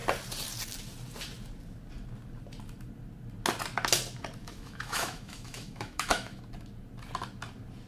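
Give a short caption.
Hand-opening a sealed box of hockey cards: the plastic wrapping and card packaging crinkle and tear in irregular crackling bursts, with a few louder rips among them.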